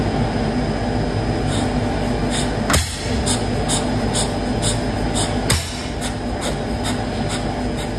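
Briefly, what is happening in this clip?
A 1925 National 5V petrol-paraffin stationary engine running on its first start in decades, with no exhaust fitted and its fuel and governor not yet set.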